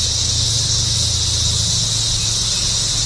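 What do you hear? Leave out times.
Steady, continuous high-pitched chorus of insects in the rainforest, with a low rumble underneath.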